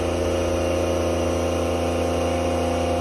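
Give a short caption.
Pump running steadily to pressurise a handpan hydroforming rig, a constant machine hum with several steady tones while the water pressure domes the steel sheet of the handpan shell.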